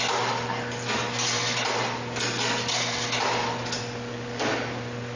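A string of short, irregular rustles and knocks, about ten over several seconds, with a steady electrical hum underneath.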